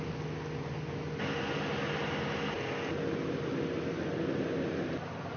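Aquarium water noise: a steady rush of moving water with a constant low hum from the tank's filter or air pump.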